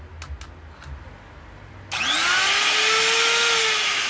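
Makita M3700 trim router's brushed motor switched on about one and a half seconds in and run free in the hand. It spins up suddenly with a loud rush of fan noise and a quickly rising whine, then is switched off and winds down, the whine falling slowly. Before it start there are a few light handling clicks.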